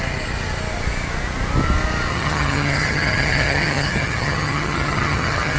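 Small electric motor and propeller of a J-Bug depron RC plane whining overhead, its pitch rising and falling. Wind rumbles on the microphone underneath.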